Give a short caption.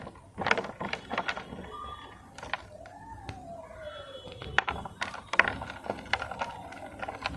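Blocks of reformed gym chalk being crushed and crumbled by hand, giving irregular crunches and dry cracks as the chunks break apart and the crumbled pile is pressed.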